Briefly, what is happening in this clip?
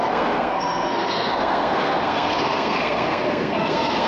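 Racquetball rally: a few sharp cracks of the ball off racquets and court walls over a steady wash of hall and crowd noise.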